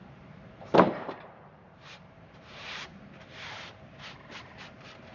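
Freshly sawn pine boards being handled: a board is set down on the stack with a loud wooden clack about a second in, followed by softer knocks and scrapes as the boards are slid and straightened.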